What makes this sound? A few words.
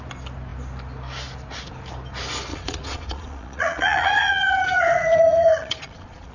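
rooster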